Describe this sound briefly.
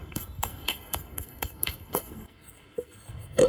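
Chapati dough being kneaded by hand in a metal pot: a run of sharp knocks and clicks as hands and dough strike the pot.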